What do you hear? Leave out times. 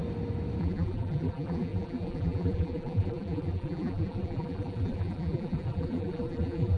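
Steady cabin noise of a jet airliner descending on approach: a continuous low rumble of engines and airflow with a steady hum running through it.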